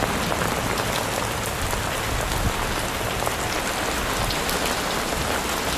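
Heavy rain falling steadily, with single drops ticking sharply here and there over a dense hiss and low rumble.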